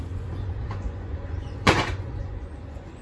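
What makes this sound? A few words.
frying pan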